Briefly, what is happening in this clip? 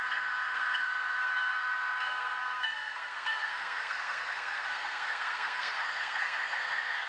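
Sound-equipped model diesel locomotive blowing its horn, several tones together.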